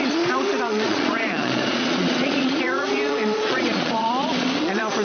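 Earthwise 12-amp corded electric snow shovel switching on and running steadily under load, its motor and rotor churning through heavy, wet, slushy snow.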